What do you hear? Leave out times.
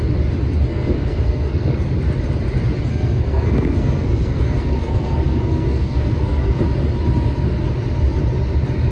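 Commuter electric train running, its steady low rumble heard from inside the car.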